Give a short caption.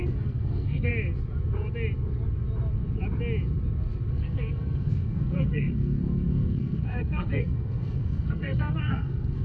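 Background chatter from a street-market crowd, scattered voices overlapping, over a steady low rumble.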